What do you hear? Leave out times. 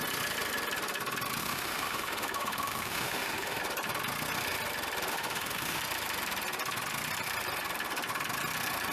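Diesel engine of a 1955 Nuffield DM tractor idling steadily, with a regular slow pulsing beat in its low end.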